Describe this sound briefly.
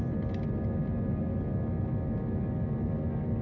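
Airbus A320 jet engines running at high thrust, heard inside the cabin.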